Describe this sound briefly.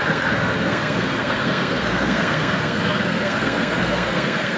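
Steady background noise, an even hiss and rumble with no distinct knocks or strokes.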